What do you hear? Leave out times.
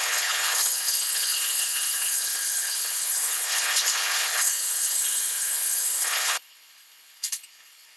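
Band saw running and cutting wood.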